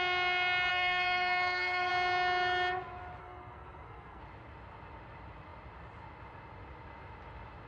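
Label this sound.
diesel locomotive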